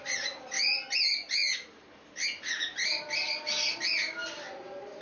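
Cockatiels calling in an aviary: a string of short, rising-and-falling chirps in quick succession, with a brief lull around the middle.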